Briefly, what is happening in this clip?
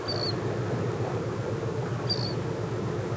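Steady low rumble of a passing container ship's engines.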